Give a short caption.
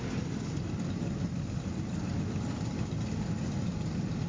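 Many motorcycle engines running together in a large group, with a steady low rumble and occasional rising and falling revs from individual bikes.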